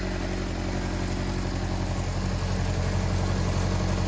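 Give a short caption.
Honda CBR600RR inline-four engine running through a TSR twin-muffler full exhaust, revved in a string of quick throttle blips.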